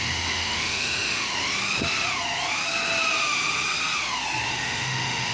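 A power tool in the workshop whining steadily, its pitch wavering slowly up and down as it is worked, with a single sharp knock about one and a half seconds in.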